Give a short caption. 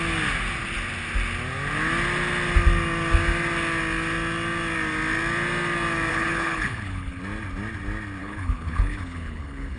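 Yamaha Nytro snowmobile's four-stroke triple engine running hard under throttle.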